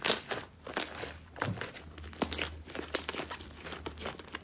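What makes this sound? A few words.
slime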